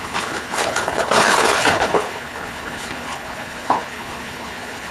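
Packaging being handled as a diecast model airliner is pulled from its box: a couple of seconds of crackling, crinkling rustle with small clicks, then one light tap about four seconds in.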